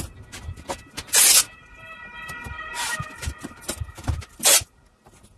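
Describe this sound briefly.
Masking tape being pulled off the roll and torn, in a series of short, irregular rips.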